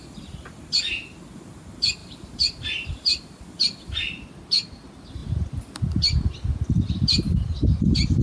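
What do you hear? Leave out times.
Barn swallow chirping: short high calls repeated many times throughout, often in quick clusters.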